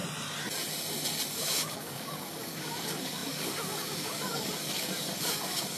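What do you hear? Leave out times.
Oxy-fuel gas cutting torch hissing steadily against a steel truck frame rail.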